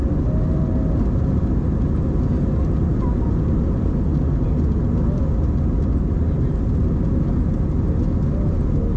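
Airbus A321 cabin noise during the takeoff roll: the engines at takeoff thrust and the wheels on the runway make a steady, loud rumble as the airliner accelerates towards lift-off.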